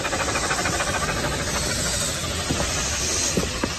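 A dog panting, quick and faint, with a couple of small clicks near the end.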